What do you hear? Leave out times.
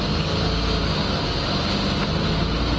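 Interior of a LiAZ-5292.65 city bus on the move: steady engine drone and road noise heard in the passenger cabin.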